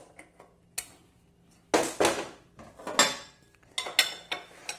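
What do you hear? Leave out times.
Metal hand tools clinking and clanking: pliers working at a motorcycle's rear axle nut, and tools set down on and picked up from the lift table. The clinks come irregularly.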